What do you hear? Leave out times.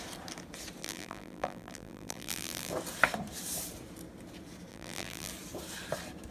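Pages of a hardcover picture book being turned by hand: several soft paper swishes and rustles, with a few light taps.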